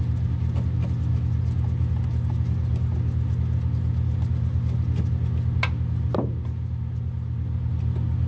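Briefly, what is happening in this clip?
Steady low hum throughout, with scattered sharp metallic clicks and knocks from a screwdriver and hands working the clamp of the heater's vent-flap control cable.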